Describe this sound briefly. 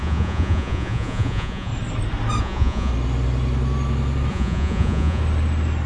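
Semi truck's diesel engine running under way, its engine note stepping up and down in pitch as it changes speed and gears.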